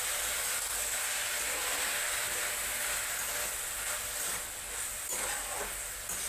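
Chopped vegetables and tomato sizzling in ghee in a kadai while a steel spatula stirs them. The sizzle slowly quiets, and a few sharp clicks of the spatula against the pan come in the second half.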